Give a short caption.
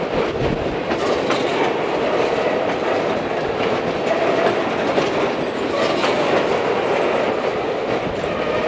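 Covered hopper cars of a freight train rolling past, steel wheels clicking over rail joints over a steady rolling noise.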